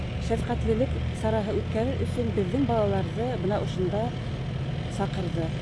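A woman speaking over a steady low engine hum, like an idling vehicle.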